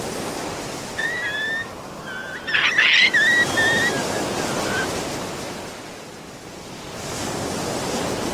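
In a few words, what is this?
surf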